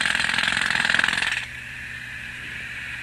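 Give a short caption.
Jackhammer hammering in a rapid, continuous rattle.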